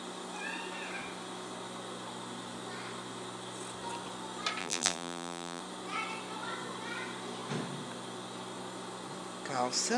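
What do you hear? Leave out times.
Steady hum of an industrial overlock sewing machine's motor running idle, not stitching. A few short sharp clicks and brief faint pitched calls come and go over the hum.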